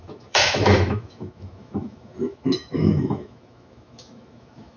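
Steel keyway-broaching tooling clanking against the metal bed of a hand-wheel press. Two sharp clanks come about half a second and a second in, then a run of lighter knocks, and a single high ping near the end.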